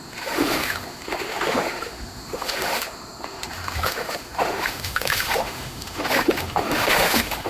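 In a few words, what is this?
footsteps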